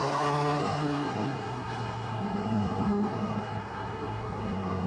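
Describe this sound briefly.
Cars passing along a city street at night, several in turn, their engine pitch rising and falling.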